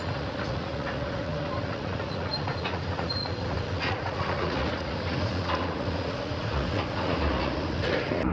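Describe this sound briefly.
Hydraulic excavator engine running under load while its demolition grapple handles and drops scrap steel plate from double-walled oil tanks: metal scraping, squealing and clanging.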